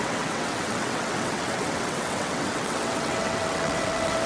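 River water rushing: a loud, steady, even hiss.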